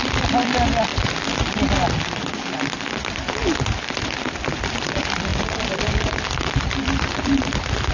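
Rain falling on the camp, with many sharp drop ticks close by over a steady hiss. Faint voices come and go in the background.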